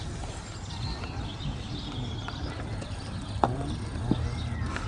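A croquet mallet strikes a ball with one sharp wooden knock about two-thirds of the way in. A fainter knock follows under a second later, over a steady outdoor background.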